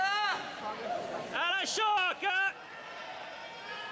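Loud, high-pitched shouts without words: one short cry at the start, then a quick run of three or four cries between about one and a half and three seconds in, over the murmur of a large hall.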